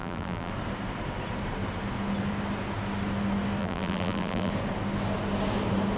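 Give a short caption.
Diesel locomotive engine hum from a shunting train in the distance, with scattered bird chirps; the hum fades away.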